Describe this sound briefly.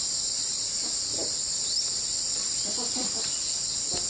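Steady, dense high-pitched chorus of insects chirring.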